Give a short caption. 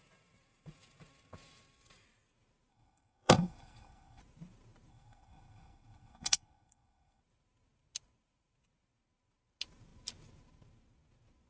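Scattered sharp clicks and knocks of plastic and metal laptop parts being handled in gloved hands, with light rustling between them.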